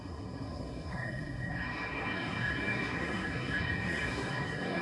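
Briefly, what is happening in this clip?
Stockholm metro train in an underground station, squealing.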